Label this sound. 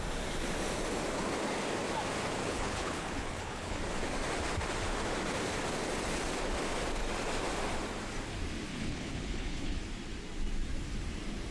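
ocean waves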